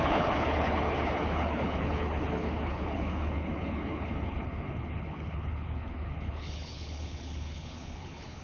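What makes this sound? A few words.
diesel train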